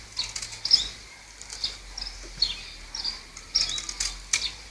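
Small birds chirping, short high notes repeated every half second or so, with a few faint sharp clicks among them.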